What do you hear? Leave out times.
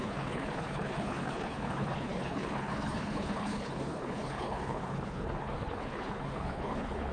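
Wind buffeting a GoPro's microphone while running, a loud steady rumbling noise with no clear tones or beats.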